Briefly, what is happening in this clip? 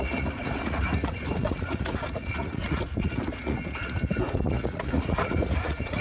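Hooves of a pair of horses pulling a sleigh through snow: a continuous, uneven run of soft thuds.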